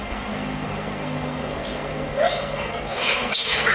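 Young macaques giving a short rising squeak, then two louder, harsh squeals near the end, while they feed on lotus seed pods.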